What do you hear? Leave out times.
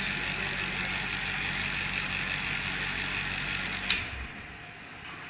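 Benchtop vortex mixer running with a small glass vial held down in its rubber cup: a steady motor hum as the vial's contents are mixed.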